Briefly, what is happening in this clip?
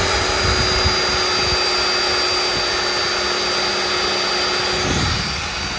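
Magnetic drill with an annular cutter boring through steel plate.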